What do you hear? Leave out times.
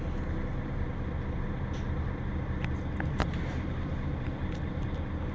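Mercedes-Benz Citaro G C2 articulated city bus standing with its engine idling steadily.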